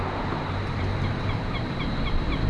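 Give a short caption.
Bugatti Chiron's quad-turbo W16 engine idling loudly, heard close behind its exhaust, with a steady low hum.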